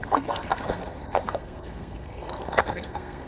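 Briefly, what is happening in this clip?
Irregular splashing and sloshing of shallow lake water around a wader's legs.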